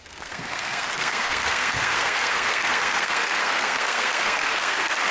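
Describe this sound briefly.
Audience applauding in a concert hall.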